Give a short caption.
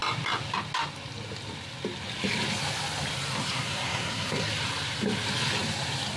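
Chicken korma frying in a steel pot while a wooden spatula stirs it through, browning the chicken and spices.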